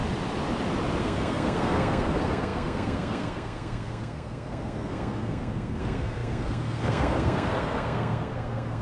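Small ocean waves breaking and washing up the sand in shallow surf, with a wave surging in about seven seconds in.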